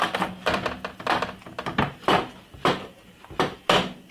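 Knife and fork knocking and clinking against a metal roasting tray while a piece of roast chicken is cut loose, about eight sharp knocks at uneven intervals.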